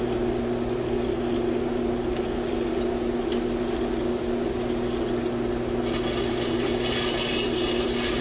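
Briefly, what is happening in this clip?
Steady mains hum and hiss from the Newcomb TR-1656-M record player's amplifier, with a few faint clicks.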